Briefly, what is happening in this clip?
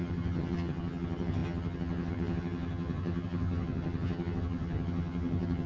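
An engine running steadily at low revs.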